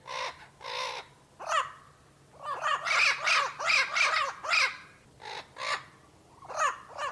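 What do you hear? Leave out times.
Turquoise-fronted amazon parrot calling.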